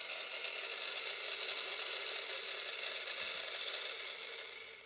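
Small can-type DC motor from a bait boat running free. It gives a loud, steady whine with a rough hiss through it, starts abruptly and dies away over the last second. The sound comes from badly worn bearings in this motor, which has not yet been repaired.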